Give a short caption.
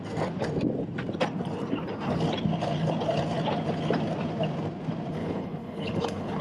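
Sany SY50U mini excavator's diesel engine running steadily under hydraulic load, with irregular knocks, clanks and cracks as the bucket digs out and lifts a tree stump with its roots and brush.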